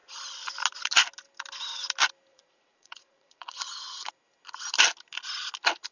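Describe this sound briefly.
A shop vacuum being put together by hand: short, irregular bursts of clicking and rattling as plastic parts are handled and snapped together, with screws run in by a cordless drill.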